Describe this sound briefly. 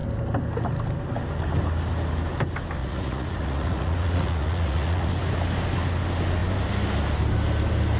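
A few knocks.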